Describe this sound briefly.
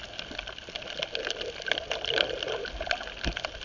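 Muffled water noise picked up underwater while snorkeling, steady, with scattered faint clicks.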